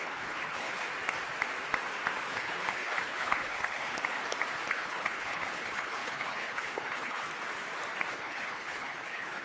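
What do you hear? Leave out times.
Audience applauding steadily.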